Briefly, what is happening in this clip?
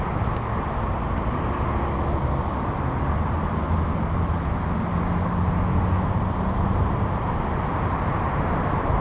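Steady rush of passing car traffic on a multi-lane expressway, mixed with wind noise on a bicycle-mounted camera's microphone as it rides.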